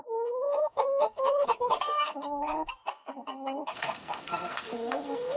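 Chickens clucking: a string of short, separate calls. An even hiss of background noise comes in about three and a half seconds in.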